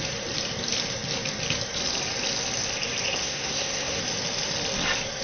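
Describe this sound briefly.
Kitchen faucet running into a stainless steel sink as a brass trumpet is rinsed under the stream, the water splashing over the instrument and into the sink.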